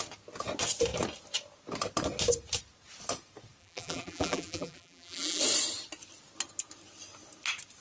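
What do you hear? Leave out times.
Handling noise from a wooden-handled Opinel folding knife being moved about and set down on paper: irregular rubbing and rustling with scattered clicks and knocks.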